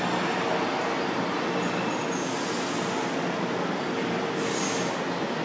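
São Paulo Metro Line 2 train pulling into an underground station platform: a steady rumble of the train's running gear and motors, with two short, sharp hisses about two and a half and four and a half seconds in.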